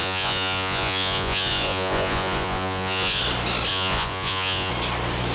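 Short, high-pitched animal chirps repeating irregularly over a steady low hum, with one sharp click about three and a half seconds in.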